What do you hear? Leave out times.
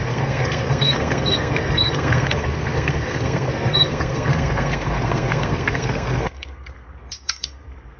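Stainless steel pot of seafood noodle soup at a rolling boil: steady bubbling, with a few sharp metal clinks of a ladle against the pot.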